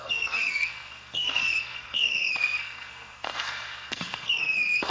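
Fireworks firing in quick succession: sharp pops, each followed by a short high whistle that drops slightly in pitch, four times, with a few separate bangs between them.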